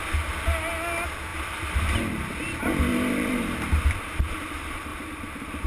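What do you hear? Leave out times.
Dirt bike engine running while riding a rough off-road trail, heard from a helmet-mounted camera, with scattered knocks from the bike over the ground.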